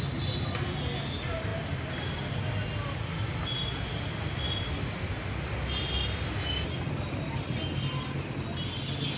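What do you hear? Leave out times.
Outdoor street ambience: a steady low rumble of road traffic with indistinct voices and short high chirps here and there.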